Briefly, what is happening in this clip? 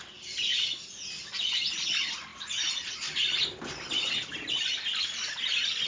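A flock of budgerigars chattering, many overlapping chirps and warbles at once, with wing flutters among them.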